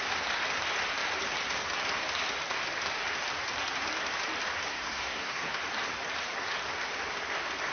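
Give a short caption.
Concert audience applauding: steady, dense clapping.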